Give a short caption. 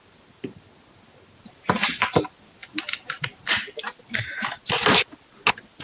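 Computer keyboard typing.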